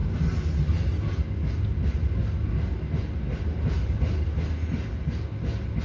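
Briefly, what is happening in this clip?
Passenger train running on rails, heard from inside the coach as it gathers speed: a steady low rumble of wheels and running gear.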